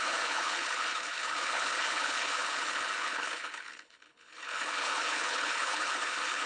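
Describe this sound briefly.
Ocean drum tilted slowly back and forth, the beads inside rolling across the drumhead in a soft, steady hiss like surf.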